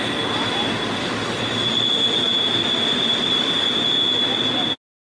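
Train wheels squealing as rail cars roll through the sharp Horseshoe Curve: one steady high-pitched flange squeal over the rumble of the cars. It cuts off suddenly about four and a half seconds in.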